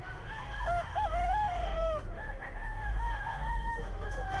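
Several gamecocks crowing at once, their calls overlapping, loudest from about one to two seconds in, over a low rumble.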